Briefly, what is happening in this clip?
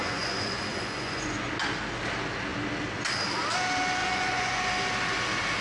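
Automated bakery production-line machinery running with a steady hum, with a few sharp clanks.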